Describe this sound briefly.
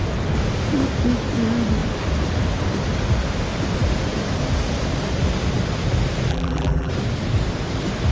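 Waterfall: a steady rush of falling water.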